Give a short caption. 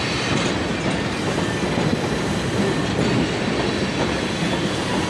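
Freight train of boxcars and tank cars rolling past at steady speed: a continuous rumble of steel wheels on rail with the clicks of wheels over rail joints and a faint high wheel squeal now and then.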